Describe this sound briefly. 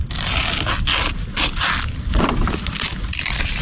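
Irregular crunching and rustling of dry bamboo leaves and stalks while wild bamboo shoots are cut and handled with a machete.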